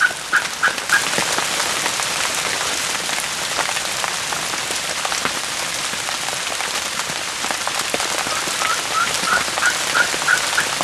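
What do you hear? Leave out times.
Two runs of turkey yelps, about a dozen quick, evenly spaced notes each, stepping slightly up in pitch.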